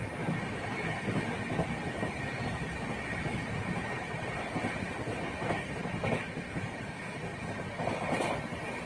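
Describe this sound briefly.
Passenger train running along the track, heard from inside the coach: a steady rumble with steady tones high up and scattered clacks of the wheels over rail joints.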